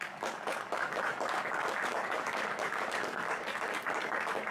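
Large audience applauding, a dense patter of many hands clapping that builds up just after the start and carries on steadily.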